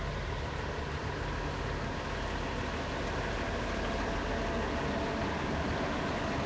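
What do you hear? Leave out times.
Heavy machinery engine running steadily with a low rumble, growing slightly louder as it goes.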